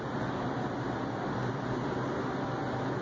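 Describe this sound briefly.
Steady rumbling hum of an underground subway station with an R142 train standing at the platform, its on-board equipment running.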